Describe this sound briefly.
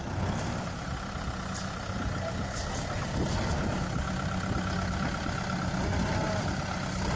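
Kubota tractor's diesel engine running steadily while the tractor sits stuck, its wheels sunk deep in mud.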